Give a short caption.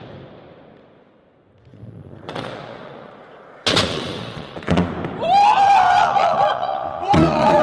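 Skateboard wheels rolling on a concrete floor, with several sharp clacks of the board hitting the ground as a fakie shove-it is tried and landed.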